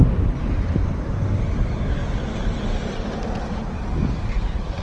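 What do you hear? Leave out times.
Electric motor of a 1/12-scale 2WD remote-control truck whining as it speeds up and slows while the truck drives over loose dirt.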